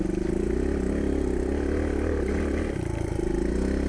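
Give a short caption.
Suzuki DR200's single-cylinder four-stroke engine running while being ridden, its revs rising and falling as the throttle opens and closes.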